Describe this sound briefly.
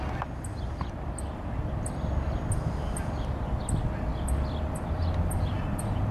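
Outdoor ambience.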